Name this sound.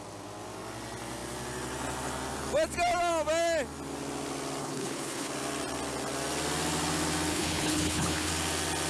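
paramotor engine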